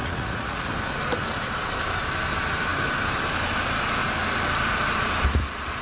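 A car driving slowly past, its engine running and tyres rolling on the road, with a brief low thump about five seconds in.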